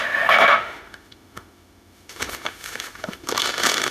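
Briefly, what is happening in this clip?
Crinkling and rustling of packaging as baking ingredients are unpacked onto a kitchen counter.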